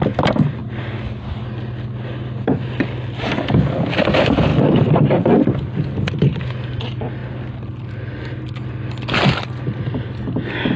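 Irregular knocks, taps and scraping on a plastic sit-on-top kayak as a freshly caught mangrove jack is handled, with a denser stretch of rustling and knocking around the middle and short clusters again near the end.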